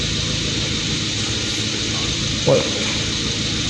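Steady low hum of a warmed-up Nissan HR15 1.5-litre four-cylinder engine idling, heard from inside the car.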